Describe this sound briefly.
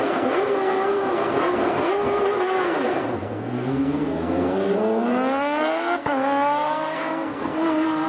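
Porsche 997 GT3 rally car's 3.6-litre flat-six at full throttle, its pitch climbing steeply through each gear of the sequential box and dropping back on the downshifts, again and again.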